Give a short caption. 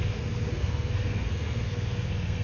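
Steady low rumble of a motor vehicle, with a faint steady whine underneath.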